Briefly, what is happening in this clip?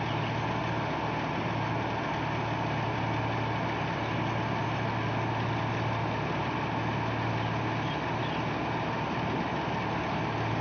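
Rice combine harvester's diesel engine running loudly and steadily while the machine unloads grain through its auger, a constant heavy machinery drone with a steady low hum.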